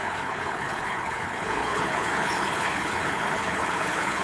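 Komatsu PC130 excavator's diesel engine running under work, a steady dense rumble that grows louder and deeper about one and a half seconds in as the machine takes on load.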